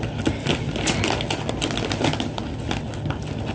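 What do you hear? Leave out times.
Someone biting and chewing a crunchy snack close to the microphone.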